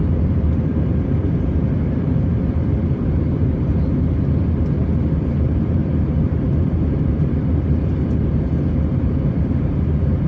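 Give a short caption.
Steady engine and airflow noise inside the cabin of an Airbus A320-family airliner climbing after takeoff: a deep, even rumble with a faint steady hum, unchanging throughout.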